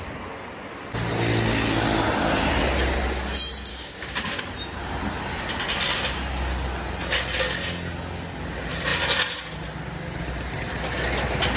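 Road traffic passing close by, cars and trucks with a low engine rumble that jumps louder about a second in and stays loud, with a few short clicks heard over it.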